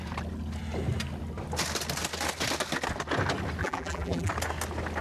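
Boat on open water: a steady low motor hum, joined about two seconds in by a dense run of knocks and splashy noise.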